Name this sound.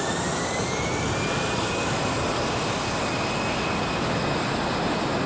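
jet engine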